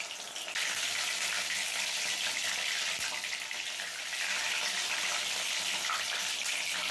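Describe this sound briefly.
Batter-coated water lily stem fritters deep-frying in hot refined oil in an aluminium wok.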